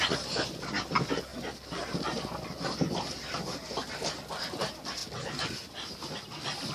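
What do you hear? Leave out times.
French bulldog puppies snuffling and giving small whimpers as they nose at the water of a plastic paddling pool, with irregular soft clicks and knocks throughout, over a steady high-pitched hiss in the background.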